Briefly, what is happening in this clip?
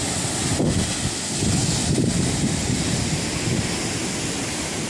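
Ocean surf washing onto a sandy beach.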